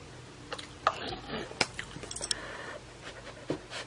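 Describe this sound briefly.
Eating cup noodles with metal chopsticks and a spoon: sharp utensil clicks and short slurping and breathing sounds.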